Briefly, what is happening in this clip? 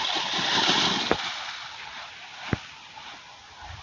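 ZD Racing ZMT10 RC monster truck driving through dry fallen leaves.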